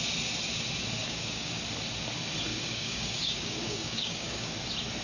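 Outdoor ambience: a steady high hiss with a few faint bird chirps in the middle.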